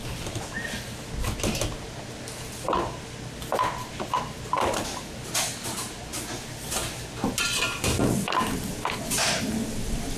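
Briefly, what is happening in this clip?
Wooden spatula pressing and scraping a sticky purple rice and almond candy mixture in a stainless steel tray, with irregular knocks and clanks of wood and metal against the tray.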